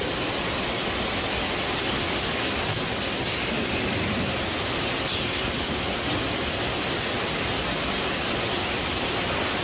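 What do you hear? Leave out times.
Steady, loud hiss of factory machinery on an automated can-loading retort line.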